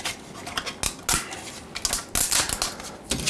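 3D-printed plastic support material and raft pieces snapping and cracking as they are broken away from the print by hand: a series of sharp clicks and snaps, densest and loudest around the middle.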